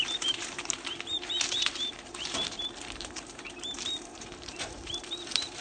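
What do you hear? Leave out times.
Turkey poults peeping: a steady stream of short, high calls, often in quick runs, mixed with sharp ticks and rustling as they peck at flying ants on newspaper.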